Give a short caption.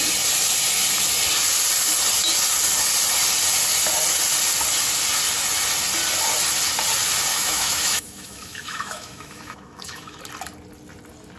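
A wooden spoon stirring in a frying pan makes light clicks.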